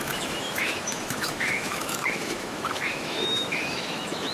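Birds chirping and calling with many short, quick notes, over a soft outdoor background, with a sharp click about a second in.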